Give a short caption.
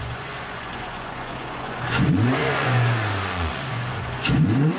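Toyota Celica GTS's 2ZZ-GE inline-four idling with a freshly fitted K&N cold air intake, revved in seven sharp throttle blips. Each rev climbs quickly and falls back more slowly to idle, with the intake's induction noise loud in each rise.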